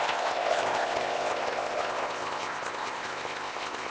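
A large audience applauding, with cheering voices swelling in the first two seconds.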